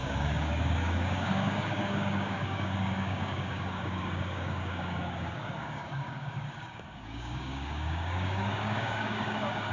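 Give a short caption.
Caterpillar D6R XL bulldozer's diesel engine running under load as it pushes brush and soil with its blade.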